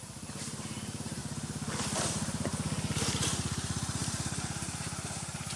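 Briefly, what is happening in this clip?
A passing motor vehicle's engine.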